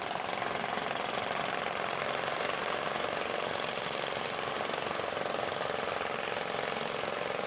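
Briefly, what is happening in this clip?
Heavy surf breaking continuously, mixed with the steady rattling drone of fishing boats' engines running offshore.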